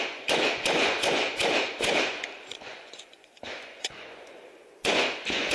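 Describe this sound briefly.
Revolver shots in quick strings.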